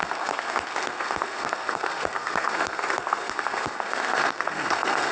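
Audience applause. One person's loud, even claps, about three a second, stand out over softer crowd clapping. The even claps stop about four and a half seconds in, and the diffuse applause carries on.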